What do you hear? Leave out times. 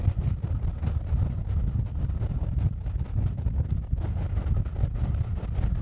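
Steady low rumble of a moving train heard from on board, with heavy wind buffeting on the microphone.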